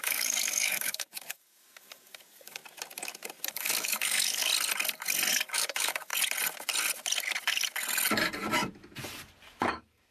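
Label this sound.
wood rasp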